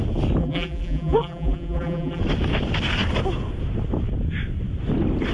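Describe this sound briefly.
Heavy wind buffeting an action camera's microphone as a snowboarder rides fast through deep powder, with the rushing hiss of the board and snow spray surging at each turn.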